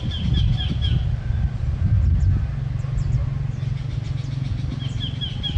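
A songbird singing a quick run of about six repeated notes, twice, over a steady low rumble.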